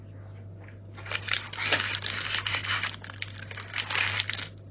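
Plastic packaging crinkling and rustling as it is handled, a rapid run of crackles starting about a second in, as the girls set about cutting the packet open.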